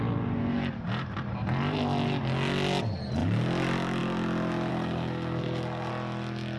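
Unlimited-class off-road race truck engine at high revs, its pitch rising and falling, dropping sharply about three seconds in and then climbing back to a steady high note as the truck accelerates past.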